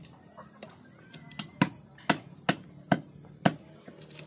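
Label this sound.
taps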